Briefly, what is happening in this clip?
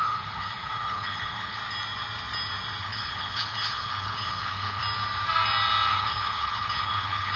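Model diesel locomotives running on a layout, a steady whine over a low rumble that grows louder as the train approaches.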